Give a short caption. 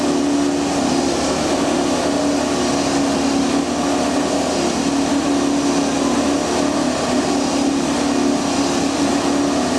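Multiple tie tamper track machine running steadily: its engine and hydraulics make a loud, constant hum.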